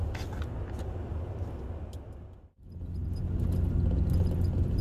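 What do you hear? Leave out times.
Inside a moving vehicle on a dirt road: a steady low drone of engine and tyre noise.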